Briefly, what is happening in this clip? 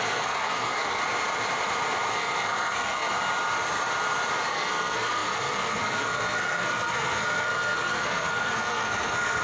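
Corded electric leaf blower running steadily with a high whine as it blows air into a fire pit.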